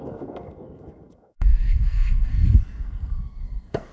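Outdoor tennis-court ambience with a loud low rumble of wind on the microphone lasting about a second, starting abruptly at a cut, then a sharp knock near the end.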